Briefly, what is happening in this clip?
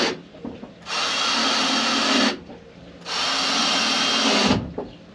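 Power drill driving screws into a plastic shed's top panel.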